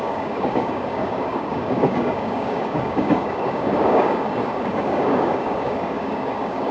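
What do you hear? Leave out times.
Running noise heard inside a JNR old-type passenger coach (Suhafu 42) under way: a steady rumble of wheels and bogies on the rails, with occasional knocks from rail joints.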